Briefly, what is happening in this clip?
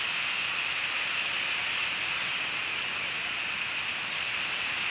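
Huge flock of starlings chattering in their roost trees at the morning gathering, so many birds calling at once that their voices blend into one dense, steady, hiss-like din.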